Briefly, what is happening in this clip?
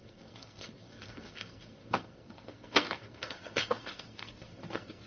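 Trading-card hobby boxes being opened by hand: irregular bursts of tearing and crinkling from the wrapping and foil packs, with small clicks and knocks as the cardboard boxes and packs are handled and stacked.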